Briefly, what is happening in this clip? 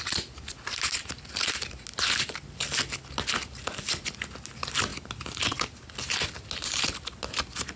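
Flexible plastic slime tray crackling and clicking as it is bent and squeezed to press slime out of its compartments. The sharp crackles come quickly and irregularly.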